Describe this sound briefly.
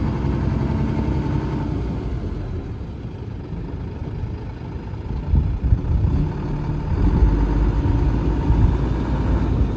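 Mack RD690S dump truck's EM7-300 diesel engine running as the truck drives slowly, the engine note falling and rising.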